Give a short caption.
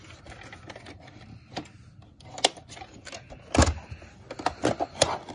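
Plastic clicks and knocks of a VHS cassette being handled and slid back into its plastic clamshell case.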